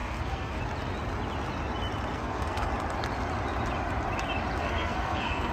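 Steady outdoor background rumble, heaviest in the low end, with a few faint short high chirps.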